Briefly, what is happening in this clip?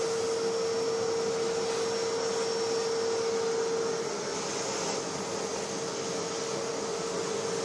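LowRider CNC's router spindle cutting a pocket in plywood, together with a vacuum hose sucking up the chips: a steady machine whine over a rushing noise.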